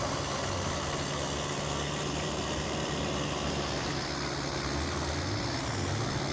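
Off-road SUV's engine running steadily at low revs as it crawls up a rocky slope on a taut winch cable.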